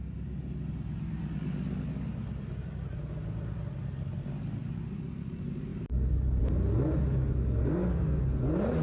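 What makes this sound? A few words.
car engine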